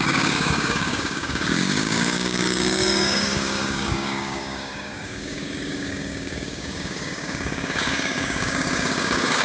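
Engine of a Seagull Space Walker RC model airplane in flight. It is loud as the plane passes close at the start, its pitch rises around one and a half seconds in, it fades to its quietest about four and a half seconds in as the plane flies far off, then it grows louder again as the plane comes back low.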